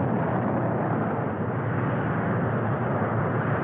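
Steady jet-engine noise from the twin Pratt & Whitney TF30 turbofans of a Grumman F-14 Tomcat, running without a break.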